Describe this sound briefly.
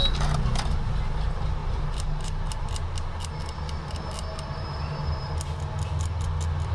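Low, steady engine rumble, like a motor vehicle running nearby.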